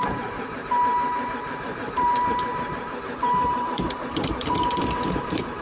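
Starter motor cranking a Chrysler-built van's engine, which turns over but never fires: the owner suspects it has no spark. A dash warning chime repeats about once every 1.3 seconds over the cranking.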